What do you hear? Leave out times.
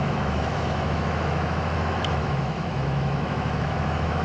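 DAF city bus diesel engine running steadily.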